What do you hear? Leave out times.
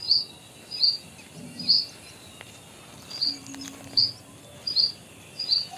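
Purple sunbird calling.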